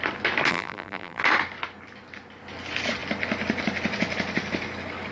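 Three sharp clicks from the plastic lid of a grated parmesan shaker can, then about a second later a stretch of soft, rapid ticking as the grated cheese is shaken out over the lasagna.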